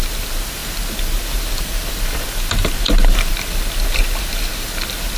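Wind rumbling on the microphone and small water and handling noises on a fishing kayak at sea, with a short cluster of sharp knocks a little past halfway.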